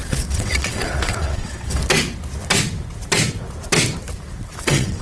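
Mallet hammering a tube lock (snap track) base into place over insect screen: five sharp knocks about half a second apart, starting about halfway through.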